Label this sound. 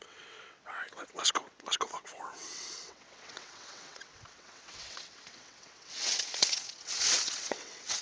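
footsteps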